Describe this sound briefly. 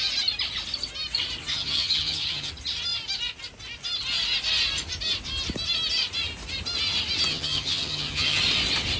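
A large aviary flock of finches chirping and twittering continuously, many birds at once, with low rumbling bursts now and then.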